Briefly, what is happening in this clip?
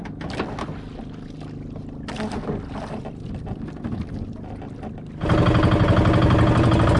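Outrigger fishing boat's engine.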